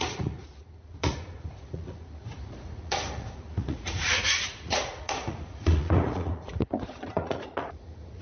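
Irregular knocks, clunks and scrapes of drywall tools and the phone being handled over a plywood subfloor, with the loudest knock about six seconds in.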